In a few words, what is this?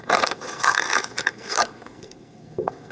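plastic packaging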